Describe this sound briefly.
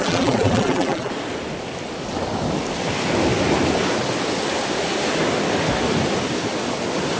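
Ocean surf.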